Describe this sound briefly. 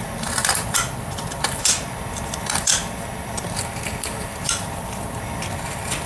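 Whittling knife slicing chips from a hand-held block of wood.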